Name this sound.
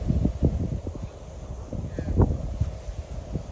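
wind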